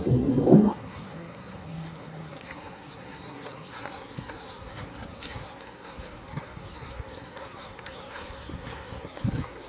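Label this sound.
footsteps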